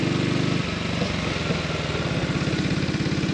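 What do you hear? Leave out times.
1932 Norton 16H's 500cc side-valve single-cylinder engine running on the move with an even, rapid firing beat.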